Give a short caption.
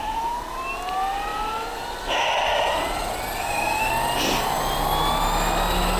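Goblin 700 RC helicopter spooling up its main rotor on the ground: a whine that climbs steadily in pitch and grows louder.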